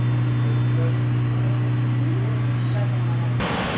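Steady low hum of a swimming pool's plant-room machinery running at full, with faint voices over it. Near the end it cuts suddenly to a louder, even rushing machinery noise.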